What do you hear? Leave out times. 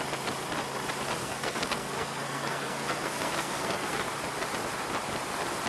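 Vehicle cruising at highway speed: a steady engine hum under loud road and wind noise, with wind buffeting and crackling on the microphone.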